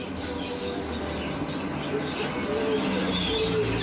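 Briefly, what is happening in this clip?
Small parrots squawking and chirping in short, sharp, high calls at irregular intervals, over a faint steady hum.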